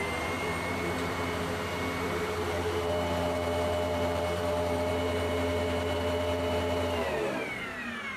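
Vacuum cleaner motor running at full speed with a steady high whine, then switched off about seven seconds in and winding down in a falling whine. The machine is giving little suction, for a reason the owner cannot find.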